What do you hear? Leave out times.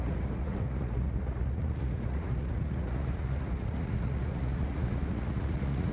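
Electric motor and propeller of an AXN foam RC plane, heard through its onboard camera's microphone. The motor's whine falls away as it is throttled back, leaving a steady rush of air while the plane glides.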